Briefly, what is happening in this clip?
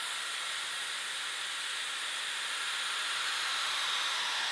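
Air rushing back into an acrylic vacuum chamber as the vacuum is released.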